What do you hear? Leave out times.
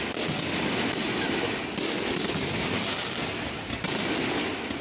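Fireworks display.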